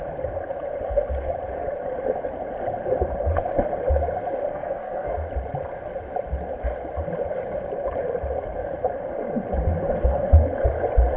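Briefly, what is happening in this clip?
Swimmers kicking and turning in a pool, heard through an underwater camera: a steady muffled churning and gurgling of water.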